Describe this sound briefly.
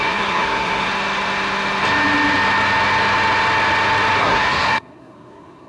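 Metal lathe running, turning a steel shaft with the cutting tool feeding along it.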